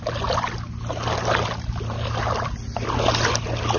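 Water lapping at the shoreline, swelling and fading unevenly, with a steady low hum underneath.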